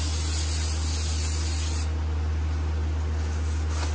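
Aerosol brake cleaner hissing from the can onto a new brake rotor in one continuous spray that stops about two seconds in, over a steady low hum.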